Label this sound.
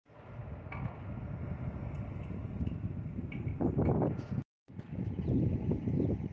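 wind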